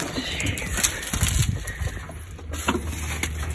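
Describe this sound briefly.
Dry soybean stalks and pods rustling and crackling as they are pulled by hand out of a plugged combine header auger.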